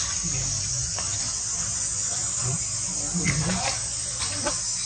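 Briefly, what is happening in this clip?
Insects droning steadily in a high-pitched band.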